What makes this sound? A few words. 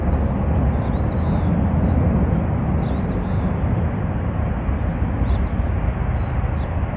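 jet aircraft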